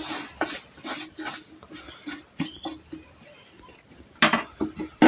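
Stainless-steel cooking pot and utensils clanking: faint scraping and small knocks at first, then two loud knocks near the end, the second with a short metallic ring.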